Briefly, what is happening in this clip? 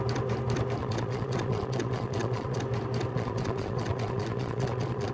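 Home embroidery machine stitching a design in a hoop: rapid, even needle strokes over a steady motor hum.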